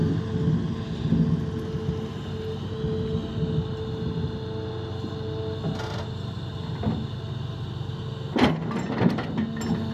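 Tata Hitachi Zaxis 370 excavator's diesel engine and hydraulics working under load as the bucket cuts into hard, dry soil. A few sharp scraping knocks from the bucket come about three-quarters of the way through and again near the end.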